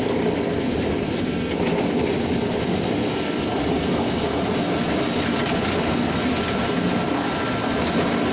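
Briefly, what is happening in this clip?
JBS40 trailer-mounted concrete mixer pump running at work: a loud, steady mechanical clatter of the machine.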